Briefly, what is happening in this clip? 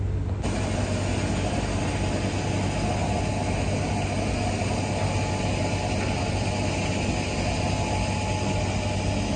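A steady engine drone with a constant low hum and a faint higher whine.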